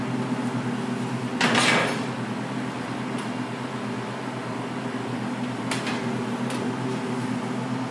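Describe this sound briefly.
A steady electric hum of kitchen equipment, with sharp knocks and clatter of tools and trays against a hard work surface.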